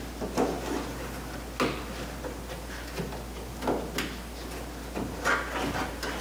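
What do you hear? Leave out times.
Handling noises as a rubber window channel weather strip is pushed by hand up into a car door's window frame: a series of short, irregular knocks and rubs.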